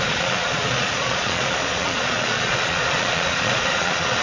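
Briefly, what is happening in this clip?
Steady hiss of steam venting from the standing R&N 425, a 4-6-2 Pacific steam locomotive.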